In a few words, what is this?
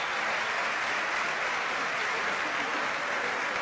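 audience applause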